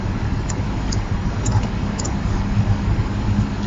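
A few faint computer mouse clicks over a steady low electrical hum.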